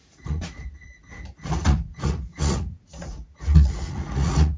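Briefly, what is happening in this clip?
Mini-scale RC crawler working over an indoor course.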